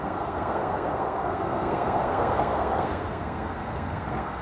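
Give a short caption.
Kintetsu 2800 series electric train running, heard from inside the passenger car.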